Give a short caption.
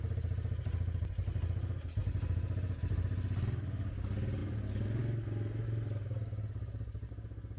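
Rebuilt Kawasaki Bayou ATV's single-cylinder four-stroke engine running and revving as the four-wheeler pulls away, the engine sound growing slowly fainter as it rides off.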